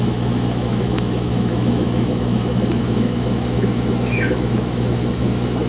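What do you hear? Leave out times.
Steady electric hum of an aquarium air pump, even and unchanging, with the low fizz of bubbles rising from an air-stone curtain in the tank.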